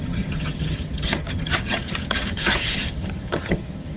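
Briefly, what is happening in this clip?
Hands handling a cardboard CD digipak: scattered taps and clicks of card as the panels are opened and laid flat, with short rustles and a sliding scrape as a folded paper insert is pulled out and unfolded.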